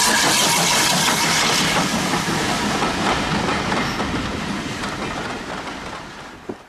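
Heritage steam train running past, its carriage wheels clattering over the rail joints. The sound fades steadily as the train draws away and drops off sharply near the end.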